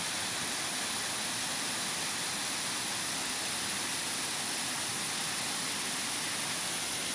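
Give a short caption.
Waterfall crashing onto rocks and into a pool: a steady rush of falling water.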